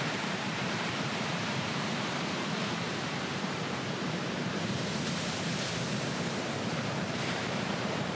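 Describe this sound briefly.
Ocean surf.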